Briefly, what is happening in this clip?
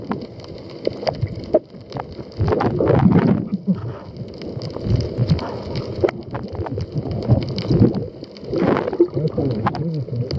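Muffled water sloshing and bubbling around a camera held underwater, in irregular surges with sharp knocks.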